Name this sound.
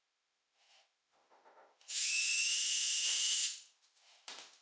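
power drill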